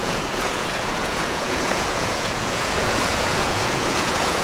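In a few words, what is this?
surf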